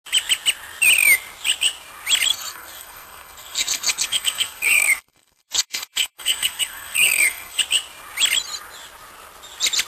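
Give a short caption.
Small birds chirping in quick runs of short, high notes, some sliding down in pitch.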